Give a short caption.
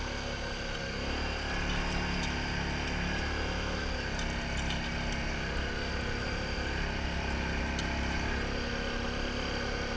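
Honda TRX500FA ATV's single-cylinder engine running while it pulls a spring-tine harrow through tilled soil.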